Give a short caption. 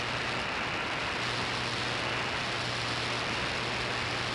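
Shortwave radio static: a steady, dense hiss from a software-defined radio receiver tuned to a weak shortwave broadcast, with a low steady hum underneath and no programme audio standing out.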